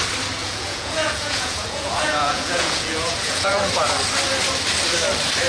Domabahce Palace Istanbul - Dolmabahce Palace Istanbul
entrance of dolmabahce palace, may 2003: visitors talk and put on plastic overshoes. - project: "hasenbrot - a private sound diary"
Beşiktaş/Istanbul Province, Turkey